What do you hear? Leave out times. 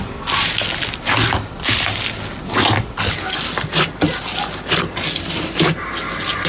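Slime squished and pressed by hand, crackling and popping as air pockets burst.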